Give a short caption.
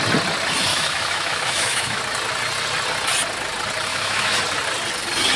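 Diesel engine of heavy earthmoving machinery running steadily, with frequent short clanks and knocks over it.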